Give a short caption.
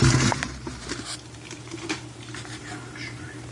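Rustling and crinkling with scattered short clicks over a steady low hum.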